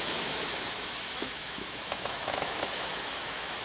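An aerial firework shell bursts with a boom at the start, followed by a steady crackling hiss with scattered small pops.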